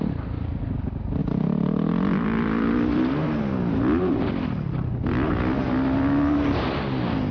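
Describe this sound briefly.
Dirt bike engine revving up and down repeatedly as it is ridden around a motocross track, the pitch rising under throttle and falling off between sections.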